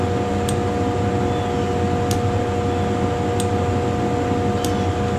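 Six faint, sharp clicks at irregular intervals, typical of a computer mouse being clicked, over a steady electrical hum and room hiss.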